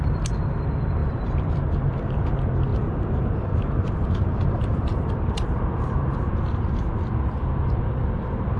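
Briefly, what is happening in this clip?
Steady low rumble of distant road traffic, with scattered light clicks and ticks.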